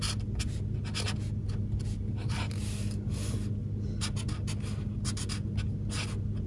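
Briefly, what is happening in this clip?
A felt-tip highlighter stroked back and forth across paper, many short strokes in quick succession, over a steady low hum.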